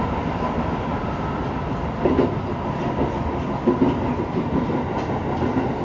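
Shin-Keisei Electric Railway commuter train running alongside a station platform as it pulls in, heard from the front of the car: a steady rumble of wheels on rail with a constant high hum, and a couple of brief knocks about two and three and a half seconds in.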